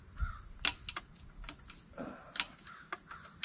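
Sharp metallic clicks, about eight at irregular intervals, as a tool works at the snap ring in the gland end of a Deere 148 loader's hydraulic lift cylinder to pop it out of its groove.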